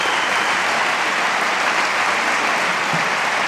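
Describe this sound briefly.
Congregation applauding, a steady sustained clapping.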